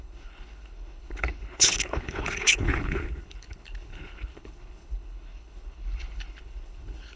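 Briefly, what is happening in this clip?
Scrambling up a granite slab: scrapes and sharp knocks of a trekking pole and boots on rock.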